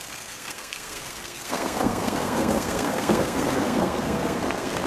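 Steady rain falling, splashing on wet ground and a puddle. About two seconds in, a low rumble sets in under it and continues.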